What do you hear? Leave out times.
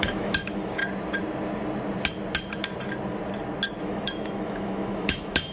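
Irregular light metallic taps and clinks of a flat-bladed steel tool working against a valve spindle's lock nut and locking washer, bending the washer to lock the nut. A steady hum runs underneath.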